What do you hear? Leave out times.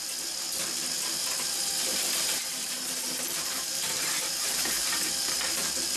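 Glass marbles clattering and rolling over the steel strips, plates and chutes of a working Meccano marble machine.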